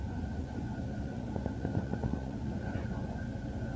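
Truck engine idling steadily, heard from inside the cab, with a faint steady high-pitched hum over the low rumble.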